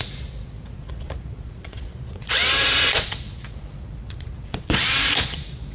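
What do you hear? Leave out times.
Cordless electric screwdriver tightening screws with its clutch set to torque setting 8. Six short whirring bursts, each ending in a sharp click as the clutch slips at the set torque.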